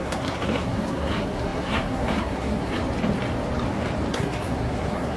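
A crunchy snack chip being chewed with the mouth closed: a scattering of soft, irregular crunches over a steady background hiss.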